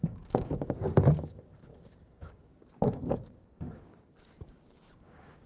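Scattered small metallic clicks and clinks of nuts being threaded onto the strut's top mounting studs and snugged with a ratchet, with a quick cluster of clicks about half a second in.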